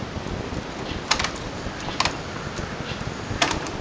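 Small clicks of a latch tool working loops off the metal needles of a knitting machine during a chain bind-off, in three quick double clicks about a second apart.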